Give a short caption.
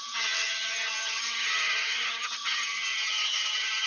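Handheld rotary tool with a steel grinding bit whining as it grinds a hard plastic car body shell, its pitch wavering as the bit works the plastic.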